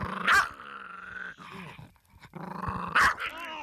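Mini Foxy terrier growling aggressively while guarding a bone. The growling comes in two bouts, each rising to a sharp, loud snarl, as a warning against anyone touching the bone.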